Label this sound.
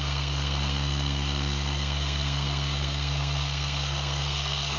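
machine polisher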